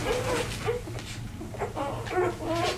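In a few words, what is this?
puppy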